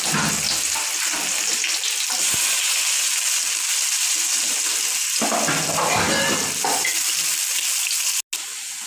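Chopped onion sizzling in hot oil in a kadai. The sizzle surges about two seconds in, then cuts out briefly near the end and comes back quieter.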